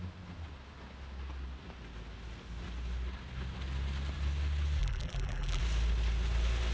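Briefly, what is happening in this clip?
A city bus drives past on a rain-soaked street.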